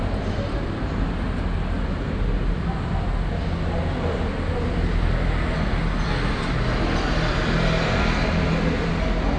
Ln., Sec., Guangfu Rd., East Dist., Hsinchu City - School classrooms
in the School classrooms, In the past was the old community building, Currently changed to school classrooms, traffic sound, Binaural recordings, Sony PCM D100+ Soundman OKM II